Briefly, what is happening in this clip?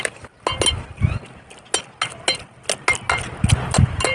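Metal spoon clinking and scraping against the sides of an aluminium pot of boiling spinach, a rapid run of sharp clinks, some ringing briefly.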